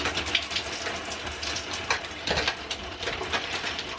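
Gravity-fed shower running, with water spraying from the shower head and splattering unevenly as it lands.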